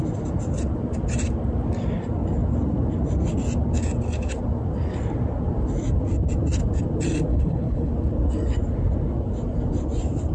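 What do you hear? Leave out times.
The 420HC steel blade of a fixed-blade clip point hunting knife shaving thin curls off a wooden stick to make a feather stick. Repeated short, light scraping strokes, irregularly spaced.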